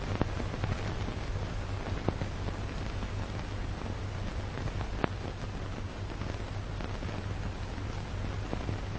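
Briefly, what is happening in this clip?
Steady hiss with scattered faint clicks and crackles over a low hum: the noise of an old archival film soundtrack, with no battle sounds heard.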